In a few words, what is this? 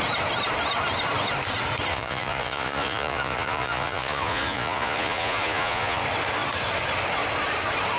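bird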